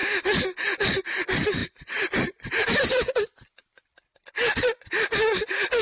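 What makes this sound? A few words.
laughter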